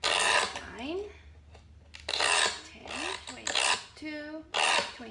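Diamond scribe scratching along the same score line on a 1/8-inch mirror, about four gritty, rasping strokes, each under a second, as the line is gone over repeatedly. The rough sound is the sign that the scribe has cut through the mirror's backing coatings into the glass.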